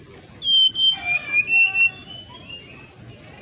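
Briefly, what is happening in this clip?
Fulvous-chested jungle flycatcher (sikatan rimba dada coklat) singing two phrases of clear, flute-like whistled notes. Each phrase opens on a high note and runs into a quick, wavering string of lower whistles.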